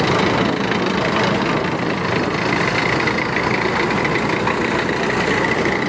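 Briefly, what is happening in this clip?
Heavy military vehicles' engines running steadily as a column of tracked armoured vehicles and a wheeled missile-launcher truck drives slowly past, a continuous loud drone.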